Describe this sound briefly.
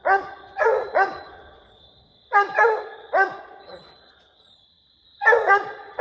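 Coonhound barking at a raccoon treed overhead, in quick groups of barks with short pauses between them.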